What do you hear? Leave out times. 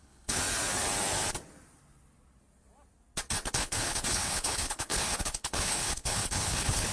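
High-voltage electrical arc from a faulted underground cable in a trench.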